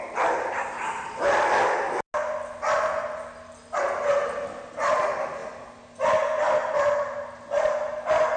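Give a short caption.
A dog barking over and over in a long run of similar-pitched barks, each trailing off in the echo of a hard-walled room.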